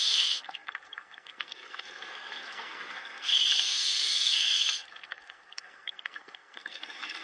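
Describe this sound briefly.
A scuba diver breathing through a regulator underwater.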